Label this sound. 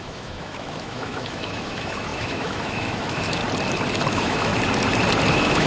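rushing noise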